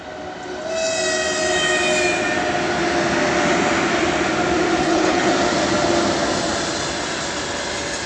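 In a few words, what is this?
freight train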